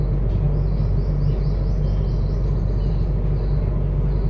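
A diesel generator running steadily with a low hum, while birds chirp over it in short high notes, including a quick run of notes about a second in.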